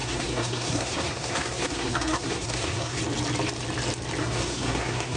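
Fish deep-frying in the wire basket of an electric deep fryer: the hot oil bubbling and crackling steadily around the fish, with a low steady hum underneath.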